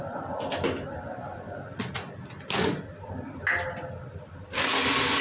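Peanuts roasting in a dry iron kadai, with a few scattered sharp clicks. About four and a half seconds in, a loud steady hiss starts suddenly.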